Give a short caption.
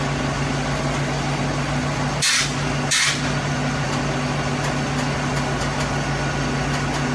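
Ford big-block FE V8 idling steadily while the bus's air-ride suspension valves let out short, sharp bursts of air hiss as the switches are hit.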